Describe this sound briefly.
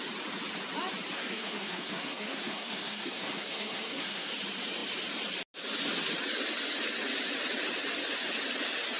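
Waterfall's water rushing steadily.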